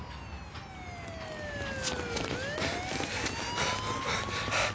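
A siren wailing: its pitch glides slowly down for about two and a half seconds, then turns and rises again, with scattered sharp clicks and knocks alongside.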